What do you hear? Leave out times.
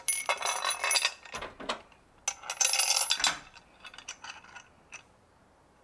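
Steel bolts, washers and nuts clinking and clattering as they are handled and fitted onto a steel mounting plate, with tools being set down. The clinks come in several bunches and ring briefly; there is a short lull.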